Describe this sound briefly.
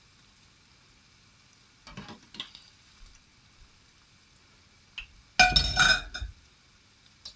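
Metal wire skimmer knocking against a saucepan and a ceramic dish.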